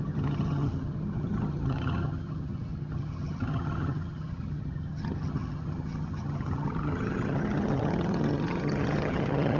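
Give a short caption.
Harley-Davidson cruiser's engine idling steadily while other motorcycles move off nearby.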